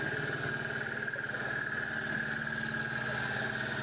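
A small engine running steadily, with an even pulsing hum and a constant high-pitched whine over it.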